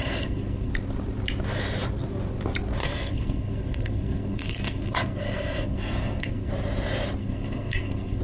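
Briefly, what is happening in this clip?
Close-miked chewing and crunching of a mouthful of spicy Wai Wai noodle mix and crisp lettuce, with many sharp crunches scattered throughout, over a steady low hum.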